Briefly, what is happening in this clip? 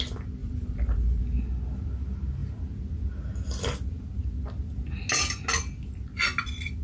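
Metal fork clinking and scraping on a ceramic plate while cutting fried banana: light scattered clinks.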